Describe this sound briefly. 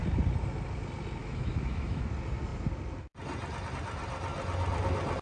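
JCB 3DX backhoe loader's diesel engine running steadily as the machine drives along a road, in several cut-together clips.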